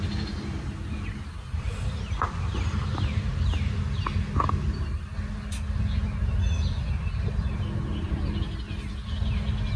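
Small birds chirping in short falling calls over a steady low background rumble, with a few brief sharp high notes, the clearest about two seconds in.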